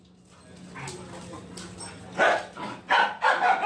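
Dogs barking at each other: one bark about two and a half seconds in, then a quick run of barks near the end.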